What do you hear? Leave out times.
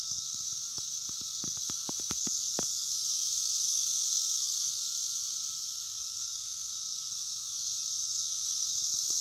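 Chorus of 17-year periodical cicadas, very loud.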